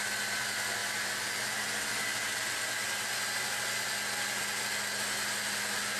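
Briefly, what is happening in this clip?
Heli-Max Novus CX nano electric helicopter in flight, its small electric motors and counter-rotating main rotor blades whirring steadily with a hum that wavers in pitch.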